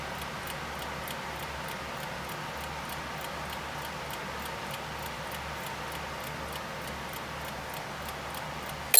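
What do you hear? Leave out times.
Vintage Diamond wind-up alarm clock going off.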